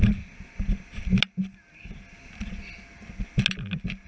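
Thumps, knocks and rubbing on an inflatable bounce house's vinyl as a child crawls with the camera in hand, heaviest at the start, with a sharp knock about one and a half seconds in. Under it runs the steady hum of the bounce house's air blower.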